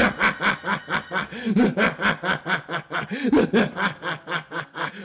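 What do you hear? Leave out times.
A voice actor laughing as Dark Sonic.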